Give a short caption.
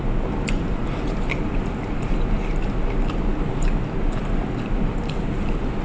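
Eating with the hand: chewing and small sharp mouth and finger clicks.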